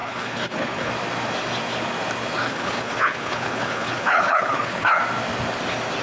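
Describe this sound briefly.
Small Pomeranian-type dog barking and yipping in play.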